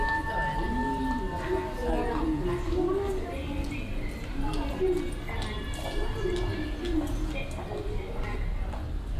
yokohama, landmark tower, sound installation
A kind of sound installation, appearing temporary and maybe clock based in the open space between two huge shopping malls.
Here recorded at noon of a windy and hot summer day. Parallel with the installation sound the automatic voice welcome and elevator warning.
international city scapes - topographic field recordings and social ambiences